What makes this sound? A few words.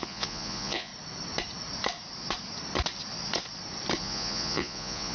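hatchet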